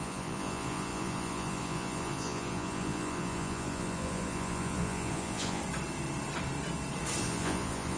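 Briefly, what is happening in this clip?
2006 Mazak VCN-510CII CNC vertical machining centre running a cut under flood coolant: a steady machine hum with coolant spray.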